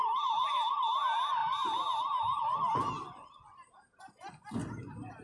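A loud siren-like warbling tone, wavering up and down about five times a second around one pitch, starts suddenly and stops a little over two and a half seconds in.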